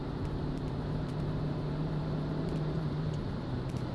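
Renault Clio III 1.6 16-valve four-cylinder engine with a Supersprint aftermarket centre pipe and rear exhaust, heard from inside the cabin while driving: a steady drone that drops slightly in pitch a little over three seconds in as the driver eases off, over road noise.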